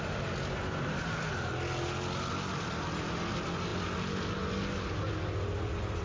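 Drag-race car engines running loud at the strip, a dense steady engine-and-tyre noise with a high whine sliding slowly down in pitch.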